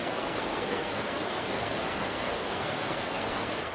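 River whitewater rushing over rapids and falls: a steady, full roar of water that turns duller near the end as its hiss fades.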